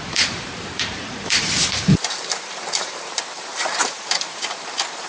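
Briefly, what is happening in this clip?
Scattered light clicks and taps from handling a plastic squeeze bottle of PVA wood glue and small wooden cubes.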